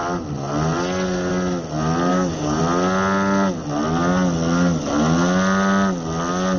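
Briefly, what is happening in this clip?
Engine and propeller of a large radio-controlled aerobatic airplane hovering nose-up, its pitch constantly rising and falling as the throttle is worked to hold the hover, with a few brief sharp drops in throttle.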